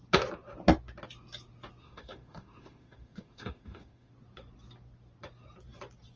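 Stir stick clicking and scraping against a small mixing dish as ink is stirred: irregular light ticks, with two louder knocks within the first second.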